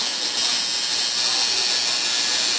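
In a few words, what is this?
tattoo machine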